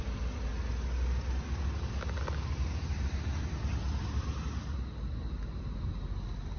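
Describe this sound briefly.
Steady low rumble of an idling diesel truck engine. Two sharp clicks cut through it.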